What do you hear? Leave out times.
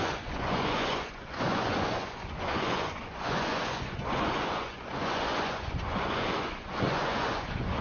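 Rossignol Hero FIS SL slalom skis carving short turns on groomed packed-powder corduroy.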